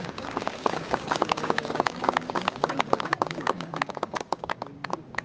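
A small crowd of spectators clapping, thinning out and dying away near the end.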